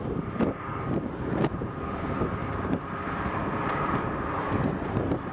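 Wind buffeting the microphone in gusts over the faint, steady drone of a powered parachute's engine flying in the distance.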